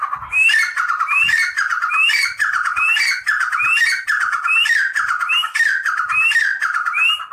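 Grey francolin (teetar, sold as 'red partridge') calling loudly: about ten repeated phrases, a little under one a second. Each phrase is a quick rising note followed by lower, falling notes. The calls stop just before the end.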